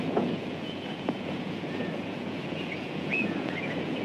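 Old film soundtrack ambience: a steady low hiss with a few short, high bird chirps scattered through it, and one or two faint clicks.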